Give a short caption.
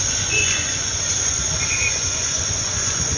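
Roadside ambience: a steady high-pitched insect chorus.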